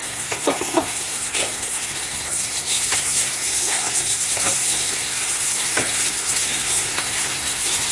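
Onions, chillies and cumin paste sizzling in hot oil in an aluminium wok: a steady hiss, with a spatula now and then knocking and scraping against the pan as the mixture is stirred.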